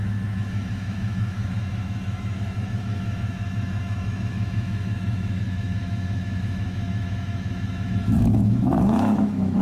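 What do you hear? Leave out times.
Ford Coyote 5.0 DOHC V8, swapped into an older Ford pickup, idling steadily.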